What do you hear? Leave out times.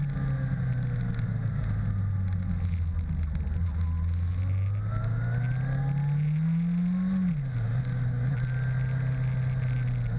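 Motorcycle engine heard from a camera mounted on the bike, under constant wind rush.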